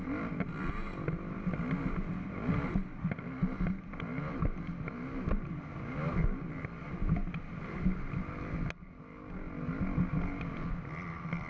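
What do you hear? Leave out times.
Motocross dirt bike engine revving up and down as it is ridden hard around a dirt track, heard close up from the bike itself.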